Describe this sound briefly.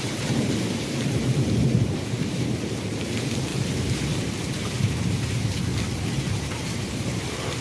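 Heavy rain pouring down steadily.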